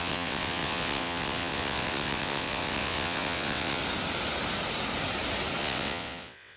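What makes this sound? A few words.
weir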